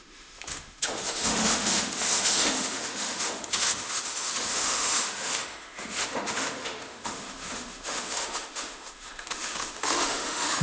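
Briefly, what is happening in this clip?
Polystyrene foam board being cut and handled, giving a rasping, crackling noise.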